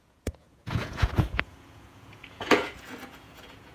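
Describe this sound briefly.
Knocks and bumps of a phone being handled and set down on a hard surface.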